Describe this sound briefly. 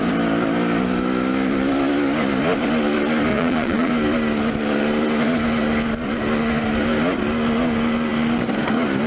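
Dirt bike engine running while riding, its pitch rising and falling again and again as the throttle is opened and closed.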